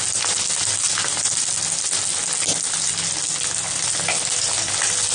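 Semolina-coated fish frying in hot oil in a kadai: a steady sizzle with scattered sharp pops and crackles, over a low steady hum.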